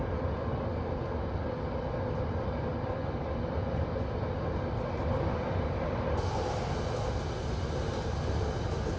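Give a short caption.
London Underground 1972 Stock train running between stations, heard from inside: a steady rumble of wheels on rail with a constant hum.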